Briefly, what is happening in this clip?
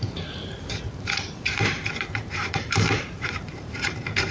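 Handling noise from the opened netbook: irregular clicks and light taps in scattered clusters with short quiet gaps.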